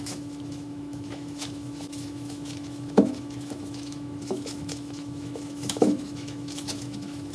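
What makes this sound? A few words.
detergent scrubbing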